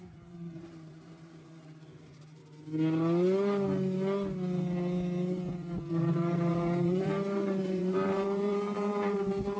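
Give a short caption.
2005 Arctic Cat Sabercat snowmobile's two-stroke engine running steadily at moderate level.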